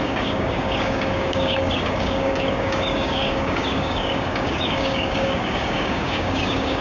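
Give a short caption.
A steady low drone with a hum that fades in and out from a passing very large gas carrier, with small birds chirping often throughout.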